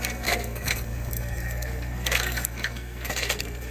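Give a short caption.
Mini excavator's diesel engine running steadily while the bucket works stumps and soil, with frequent sharp clanks and knocks at irregular intervals.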